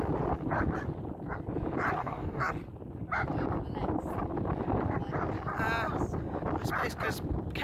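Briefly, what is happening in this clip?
German Shepherd dogs barking, growling and yipping as they play-fight.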